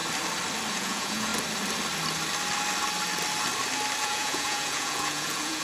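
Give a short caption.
HO scale model train rolling along its track: a steady mechanical whirr of small motor and gears with rapid clicking of wheels over the rail joints.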